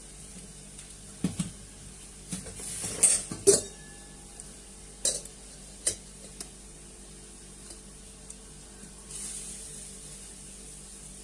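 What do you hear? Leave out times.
Kitchen clatter.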